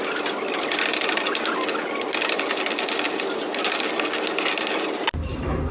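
Pestle grinding and scraping in a porcelain mortar while a magnesium trisilicate mixture is compounded: a rapid, gritty run of clicks and scrapes. It breaks off abruptly near the end.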